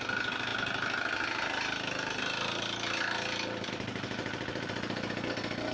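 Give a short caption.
Pionjär petrol rock drill, a two-stroke breaker, running loud and continuously as its chisel hammers into concrete.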